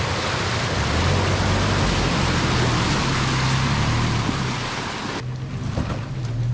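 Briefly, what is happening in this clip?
Loud steady rushing noise over a low hum.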